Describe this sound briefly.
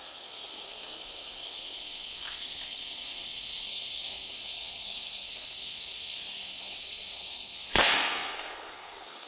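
Four rifle shots from a Savage Model 11 Lightweight Hunter bolt-action rifle in 6.5mm Creedmoor, each a single sharp crack.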